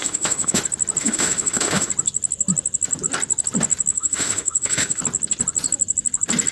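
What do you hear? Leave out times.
Crickets chirping in a steady, rapid high-pitched pulse, with scattered short rustles and knocks over it.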